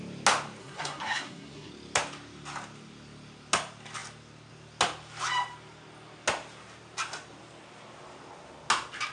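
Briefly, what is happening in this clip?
Machete chopping the husk off a coconut on a concrete floor.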